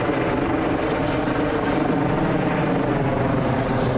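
U.S. Coast Guard MH-65 Dolphin twin-engine helicopter hovering during a hoist rescue, its rotors and turbines running loud and steady.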